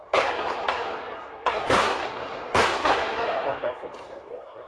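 Shotgun shots at a clay shoot: three loud reports in the first three seconds, each ringing out with a long echoing tail, and another shot right at the end.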